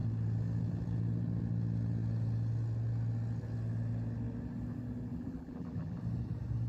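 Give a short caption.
LPG-fuelled engine of a Gansow/IPC 161 ride-on sweeper running steadily as the machine drives across brick paving with its sweeping brushes down. The machine is freshly repaired and serviced, with a new clutch. The engine note dips slightly a few times as the sweeper turns.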